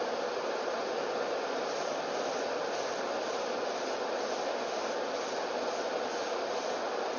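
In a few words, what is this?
airbrush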